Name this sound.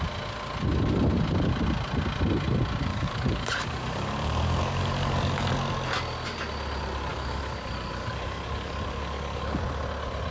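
tractor engine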